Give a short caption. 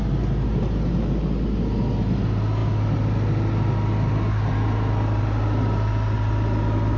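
Diesel engine of an Ingersoll Rand Titan 3870 asphalt paver running steadily at an even speed, a constant low hum.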